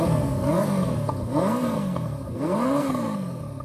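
Honda CB400 Four's air-cooled inline-four engine revved with four quick throttle blips about a second apart, each rising and falling back toward idle, the last one held a little longer. The exhaust note is very clean.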